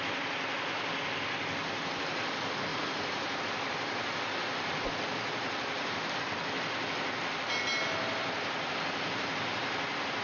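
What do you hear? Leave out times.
Multi-head computerized embroidery machine running steadily, its row of needle heads stitching a design into fabric.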